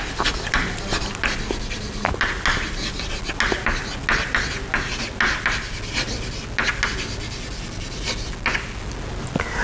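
Chalk writing on a blackboard: an irregular run of short taps and scratches as words are chalked out, thinning out about eight and a half seconds in.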